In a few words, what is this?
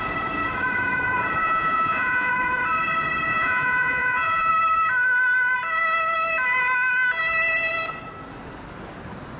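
ambulance siren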